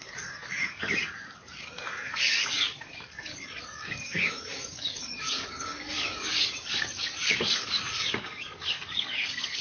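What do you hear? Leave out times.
Small wild birds chirping: many quick, high chirps overlapping throughout.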